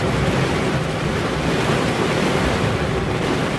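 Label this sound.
rain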